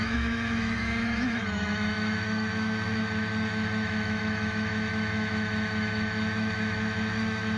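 Small drone's electric motors and propellers humming, heard from the drone's own camera. The pitch shifts about one and a half seconds in, then holds steady.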